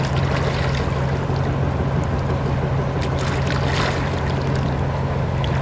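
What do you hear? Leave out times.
A boat engine running with a steady low drone.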